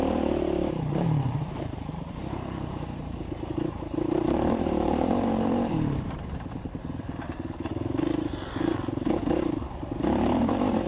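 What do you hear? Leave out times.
Yamaha YZ450F's single-cylinder four-stroke engine heard close up from the handlebars, revving up and falling back again and again under throttle.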